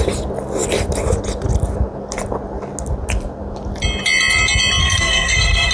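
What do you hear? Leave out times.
Eating sounds: a fork clicking on a glass plate, and biting and chewing.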